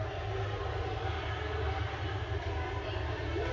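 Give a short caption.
Steady low droning hum of aquarium machinery.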